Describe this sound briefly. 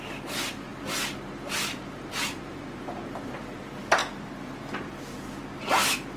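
Quick scraping strokes of a painting tool across a canvas as oil paint is laid on.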